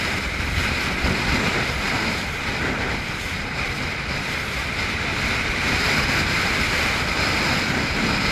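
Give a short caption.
SR500 inflatable boat under way through rough, wind-driven sea: a steady rush of wind and water, with wind buffeting the microphone.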